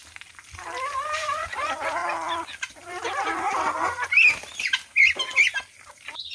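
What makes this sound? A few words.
ducklings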